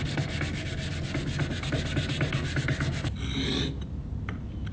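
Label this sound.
sharpening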